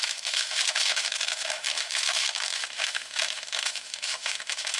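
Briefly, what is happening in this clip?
Plastic bag crinkling and crackling as white powder is shaken out of it into a plastic blender cup.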